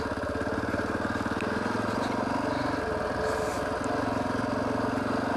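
Dirt bike engine running at low revs while being ridden, a steady pulsing note that eases off briefly in the middle and then picks back up.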